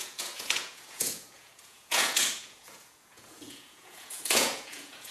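Shipping wrap around a cardboard box being cut and torn open: a series of short scraping, ripping noises, the loudest about two seconds in and another about four and a half seconds in.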